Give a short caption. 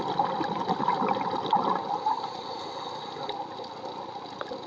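Scuba diver's regulator breathing heard underwater: slow breaths.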